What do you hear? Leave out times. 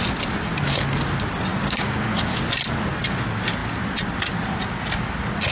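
Repeated sharp clinks, knocks and scrapes of digging in a privy pit full of old glass bottles and shards, over a low engine drone that rises and falls slightly.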